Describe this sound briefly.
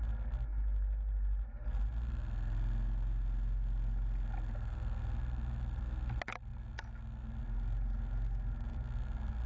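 Yamaha Grizzly ATV's single-cylinder engine running as it is ridden through mud.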